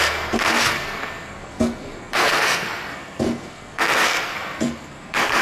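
Standard Fireworks Onslaught cake firing shot after shot: about five loud blasts, each trailing off in a short hiss, with smaller cracks between them.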